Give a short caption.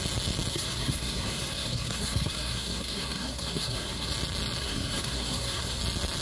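Arc welding.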